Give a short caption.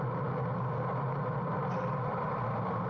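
Steady rushing wind and tyre noise on a bike-mounted action camera's microphone as a road bike rides fast downhill, with a few faint ticks.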